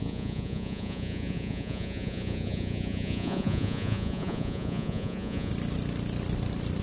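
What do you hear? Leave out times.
Small motorboat's engine running steadily at speed.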